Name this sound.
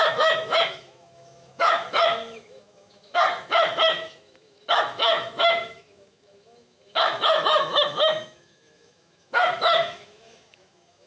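dog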